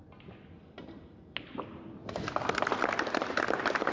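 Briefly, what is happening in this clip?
Audience applauding.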